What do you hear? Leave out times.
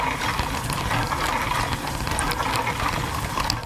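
Dishwasher running its wash, heard from inside the tub: water sprayed against the racks and walls in a steady rush, with many small ticks of droplets striking the camera, over a low steady rumble.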